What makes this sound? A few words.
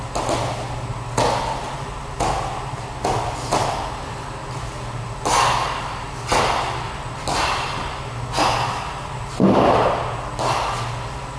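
dumbbell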